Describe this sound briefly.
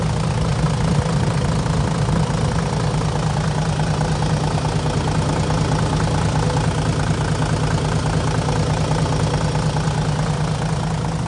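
Mitsubishi 6D17 inline-six diesel engine idling steadily in a bus's open rear engine bay.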